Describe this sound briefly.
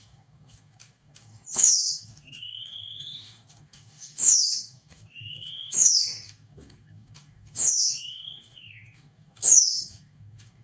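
Female white-eye (pleci) calling over and over.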